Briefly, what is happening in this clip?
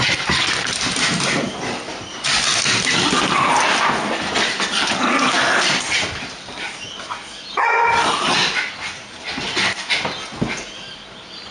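A Jack Russell terrier and a golden retriever play-fighting.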